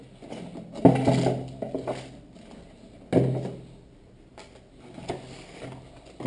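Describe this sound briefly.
Cardboard and plastic packaging being handled and set down on a wooden table: rustling broken by several knocks.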